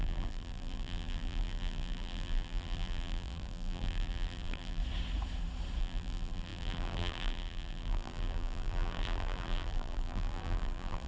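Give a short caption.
Personal watercraft running at speed: a steady engine drone under heavy wind buffeting on the microphone and rushing water from the hull and spray.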